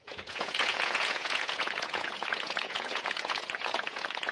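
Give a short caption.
A crowd of schoolboys clapping in applause: dense, irregular hand claps that start a moment in and keep going.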